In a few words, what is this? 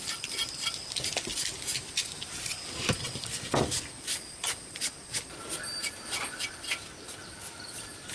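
hand tools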